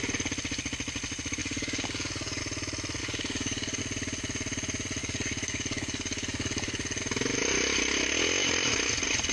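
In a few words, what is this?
off-road vehicle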